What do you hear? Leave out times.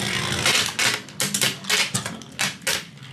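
Metal Beyblade spinning tops clattering in a plastic tray: rapid sharp clicks and knocks as the spinning tops hit each other and the tray walls, with a steadier whir between collisions.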